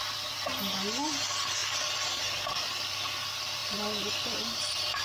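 Lamb chops sizzling in hot oil in a frying pan, a steady high hiss. Metal tongs click against the pan about four times as the chops are moved.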